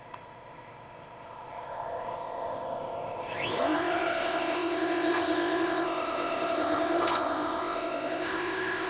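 Router in a router table switched on about three seconds in, spinning up with a quick rising whine and then running at a steady high whine. Near the end the whine wavers and grows louder as a cherry strip is fed into the bit to cut the hinge barrel.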